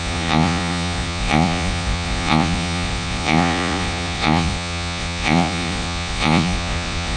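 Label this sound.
clock escapement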